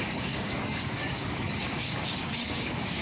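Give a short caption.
Steady rush of water through a spillway, with small birds chirping over it.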